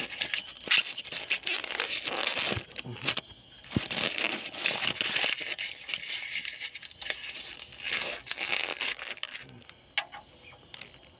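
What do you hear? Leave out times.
Homemade puller being worked to draw a broken injector sleeve out of a Cat 3116 cylinder head: metal grinding and clicking in three long spells.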